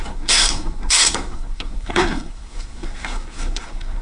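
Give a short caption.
Hand ratchet wrench clicking through repeated strokes as bolts are undone during disassembly of the car's front end.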